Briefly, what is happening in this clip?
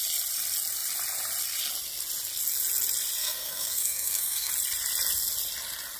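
Garden hose spray nozzle running a gentle stream of water onto freshly dug dahlia tubers and soil: a steady hiss of spray and splashing, rinsing the dirt off.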